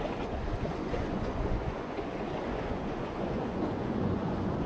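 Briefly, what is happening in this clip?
Steady rush of waves and wind buffeting the microphone.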